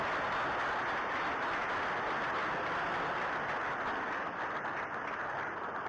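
Crowd applauding: a dense, steady clapping that starts to die down about four and a half seconds in.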